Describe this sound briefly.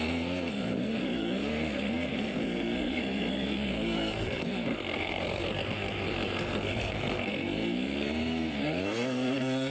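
KTM 300 EXC two-stroke single-cylinder enduro engine being ridden hard, its pitch rising and falling again and again as the throttle is worked, heard close from the bike.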